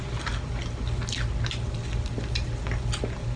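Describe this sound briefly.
Close-miked chewing of a fried buffalo chicken wing.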